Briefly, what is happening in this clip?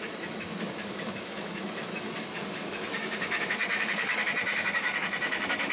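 Bachmann Double Fairlie model steam locomotive's DCC sound decoder playing steam sounds through its small speaker: a steady hiss.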